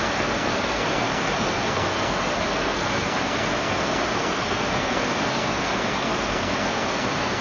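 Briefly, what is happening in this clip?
Heavy tropical downpour: rain falling steadily as a dense, even hiss.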